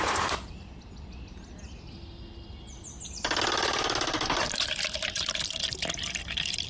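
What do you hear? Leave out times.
The small electric motor of a miniature toy concrete mixer runs steadily.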